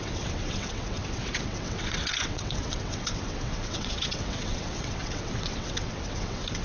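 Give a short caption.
Small plastic clicks, taps and scrapes from handling the Seagate Central enclosure's plastic cover, drive frame and hard drive during assembly.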